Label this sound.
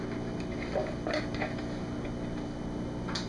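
utensil taps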